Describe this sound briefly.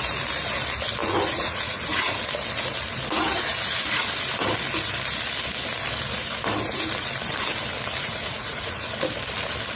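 Sambal chilli paste and sliced petai beans sizzling steadily in a wok.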